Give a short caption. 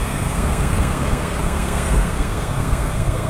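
Motor scooter running steadily while riding along a road, heard as a low, even rumble, with road traffic around it.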